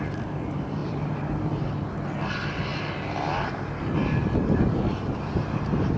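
Distant dirt bike engine running as the bike laps a motocross track, a steady hum that grows louder and rougher from about three and a half seconds in.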